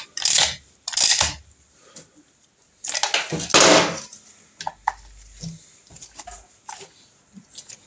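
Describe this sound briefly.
Hand tools clicking, clinking and rasping against the metal gearbox casing of a Triumph Trident T160 engine as the inner-casing screws are worked with a hex driver. It is a string of short separate strokes.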